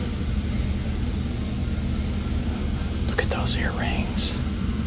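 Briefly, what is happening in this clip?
Steady low hum of indoor room tone in a large store.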